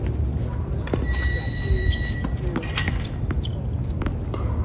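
A tennis ball bounced on a hard court and footsteps as a player readies a serve: scattered short sharp taps over a low outdoor rumble. About a second in, a thin high tone sounds for about a second.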